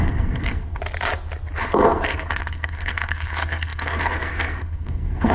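Clear plastic parts bag and bubble wrap crinkling and rustling as small parts are unwrapped by hand, with a louder rustle about two seconds in and another near the end.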